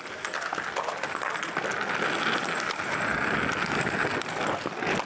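Inline skate wheels rolling over rough concrete: a steady gritty rolling noise with many small clicks and knocks scattered through it.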